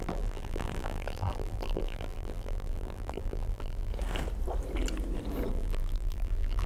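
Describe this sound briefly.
Close-up mukbang eating of Jollibee fried chicken: biting and chewing, with many short crisp crunches.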